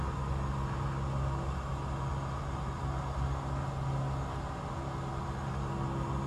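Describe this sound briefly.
Cessna Caravan's single Pratt & Whitney PT6A turboprop engine and propeller, heard from inside the cabin, running steadily with a low propeller hum.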